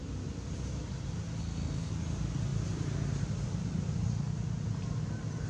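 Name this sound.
traffic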